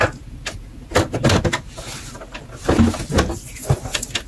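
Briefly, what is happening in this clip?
Irregular small clicks, taps and rustles of hands tucking cables and handling parts inside a desktop PC case.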